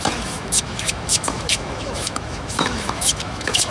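Tennis ball hits and bounces on a hard court: a sharp racket-on-ball pop about a quarter second in, with a forehand. Another loud pop comes near three seconds in, with fainter hits and bounces between and near the end.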